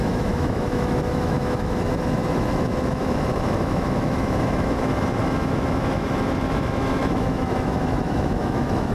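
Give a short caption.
Motorcycle engine running at road speed under heavy wind rush over the microphone.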